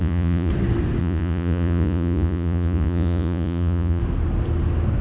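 Steady low rumble of outdoor city ambience, with a faint steady hum that fades near the end.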